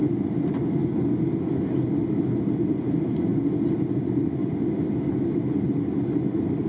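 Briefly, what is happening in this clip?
Steady cabin noise of a Boeing 737-800 airliner in flight: an even, unchanging rushing hum, strongest in the low range.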